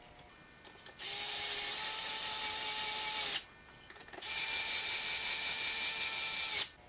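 Power screwdriver running twice, each time for about two seconds with a short pause between, driving in the mounting screws of a GFCI receptacle.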